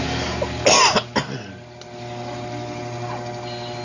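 A cough: one loud, sharp cough about a second in, followed by a shorter second one, over a steady electrical hum.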